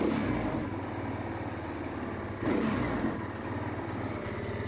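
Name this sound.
scooter engine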